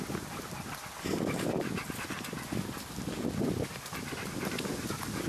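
German shepherd panting as it walks, a run of quick breaths uneven in loudness.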